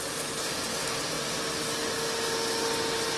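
Shop vacuum running steadily, its hose sucking up concrete chips and dust from a chipped-out slab. A steady hum sits under the rush of air.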